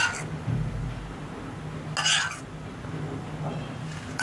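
A steel spoon clinking against a ceramic bowl while scooping melted ghee into a pan: three sharp clinks about two seconds apart, over a faint steady low hum.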